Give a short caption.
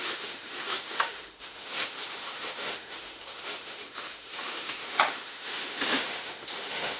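Clear plastic bag rustling and crinkling as it is worked off a chainsaw, with a few dull thumps.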